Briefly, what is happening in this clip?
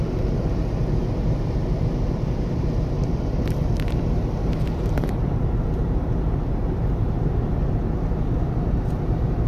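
Diesel engine of a semi truck idling steadily.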